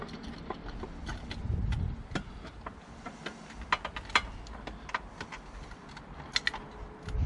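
Irregular metallic clicks and clinks of hand tools working a spark plug out of its well, with a few dull low rumbles.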